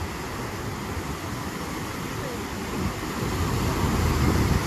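Ocean surf breaking and washing over rocks along a rocky shore, swelling louder in the second half, with wind buffeting the microphone.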